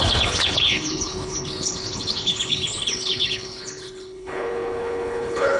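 Small birds chirping, many quick high calls over a faint steady hum. About four and a half seconds in, this cuts suddenly to a chord of several steady held notes.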